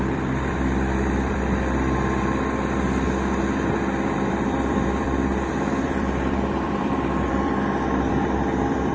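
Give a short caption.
Massey Ferguson 185 tractor on tracks, its four-cylinder diesel engine running steadily while working a flooded paddy field.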